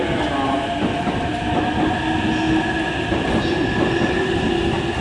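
JR East E531-series electric train pulling out of the platform, its traction motors giving a steady whine of several held tones over the rumble of the wheels on the rails.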